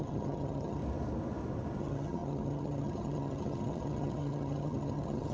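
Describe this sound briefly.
Steady engine and road noise heard from inside a moving car's cabin.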